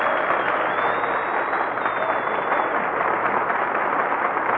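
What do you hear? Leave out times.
Live studio audience applauding steadily.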